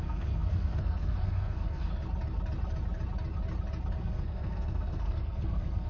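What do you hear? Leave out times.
Pickup truck engine running at low speed over a rough trail, heard from the truck's bed.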